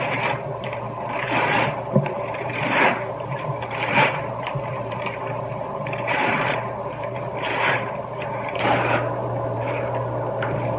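Paper and clear plastic wrapping being crinkled and pulled off a potted plant, in a series of short rustling bursts about a second apart.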